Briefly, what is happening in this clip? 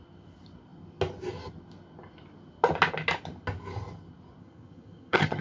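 Kitchen knife trimming okra on a wooden cutting board.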